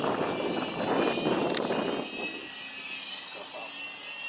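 Radio-controlled model Yak-3 warbird flying overhead: a rushing propeller-and-motor pass that fades about two seconds in, leaving a faint steady high whine.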